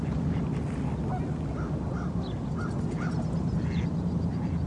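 Waterfowl calling from the water: a run of short honking calls, bunched between about two and four seconds in, over a steady low rumble.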